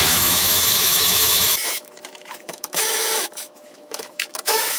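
Cordless power tool running the 10 mm bolts out of a car's plastic underbody cover: one long run of about a second and a half, then two short bursts with a whine.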